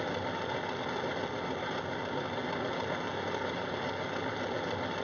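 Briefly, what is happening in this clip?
Sound decoder of a Hornby Class 50 model diesel locomotive, playing a Class 50 engine sound through an EM1 speaker and a small tablet speaker.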